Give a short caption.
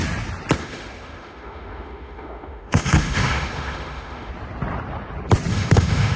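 Aerial firework shells bursting overhead.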